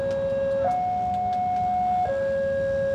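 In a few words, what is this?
crossing alarm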